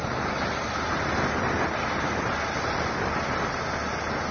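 Oxy-fuel cutting torch on a CNC plate-cutting machine hissing steadily as its oxygen jet cuts through steel plate.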